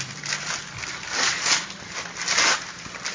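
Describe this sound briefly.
Gift wrapping paper rustling and crinkling in a series of rustles as a present is unwrapped by hand.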